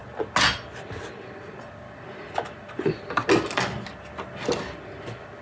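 Kitchen handling noises: a sharp knock about half a second in, then a few lighter knocks and taps as pieces of dough are pressed into the cups of a baking tin.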